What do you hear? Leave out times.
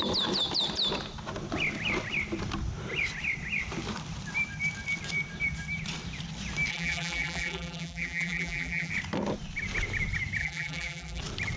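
Wild songbirds singing: repeated short trills of rapid high notes, over and over. A few sharp clicks come in between them.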